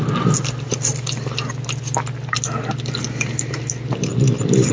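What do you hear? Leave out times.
A cat licking and chewing at a paste treat squeezed from a plastic tube: faint, irregular small wet clicks of tongue and teeth over a low steady hum.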